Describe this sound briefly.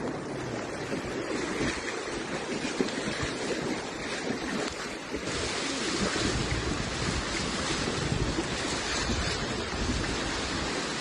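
Floodwater from a burst reservoir wall rushing hard across a road, with wind buffeting the microphone.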